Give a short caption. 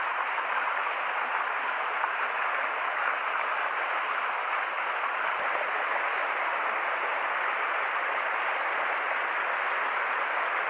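Mountain stream running over boulders and riffles, a steady wash of water noise.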